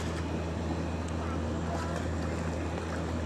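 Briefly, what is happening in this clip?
A steady low machine hum runs throughout, with light water splashing as a Great Pyrenees puppy paddles in a plastic stock tank.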